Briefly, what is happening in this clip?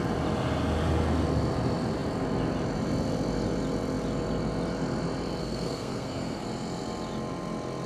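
Petrol backpack leaf blower running steadily, its engine droning under a rush of air as it blows dust and debris out of a cut-out pothole ahead of patching.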